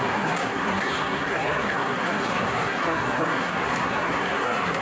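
Car assembly plant floor noise: a steady machinery hiss with scattered light clicks and clanks from work on the line.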